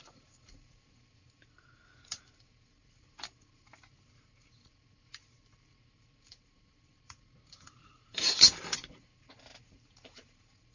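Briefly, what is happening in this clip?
Magazine paper cutouts being handled: scattered light rustles, crinkles and taps.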